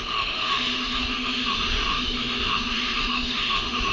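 A chorus of frogs calling, short croaks repeating over and over, with a steady low hum underneath.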